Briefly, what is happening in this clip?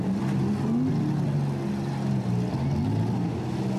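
Several demolition derby cars' six-cylinder engines running and revving at once, their pitch repeatedly rising and falling.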